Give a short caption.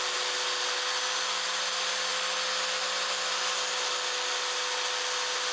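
Small angle grinder running steadily with a sanding disc against a steel knife blade.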